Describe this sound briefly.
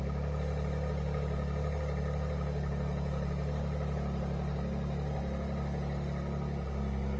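McLaren Artura's 3.0-litre twin-turbo V6 starting up.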